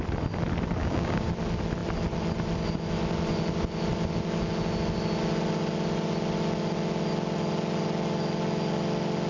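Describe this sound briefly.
DJI Phantom 2 quadcopter's four electric motors and propellers buzzing in flight, heard from the GoPro carried on the drone itself.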